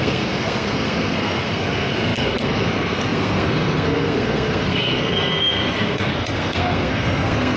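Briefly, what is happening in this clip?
Steady roadside traffic noise.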